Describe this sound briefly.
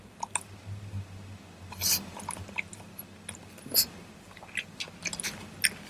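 A pug licking and nibbling at itself, heard as faint, scattered wet clicks and smacks.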